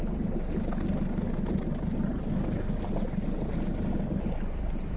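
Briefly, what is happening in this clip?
Steady low rumble of wind on the camera microphone and water moving around the hull of an open fishing boat at sea.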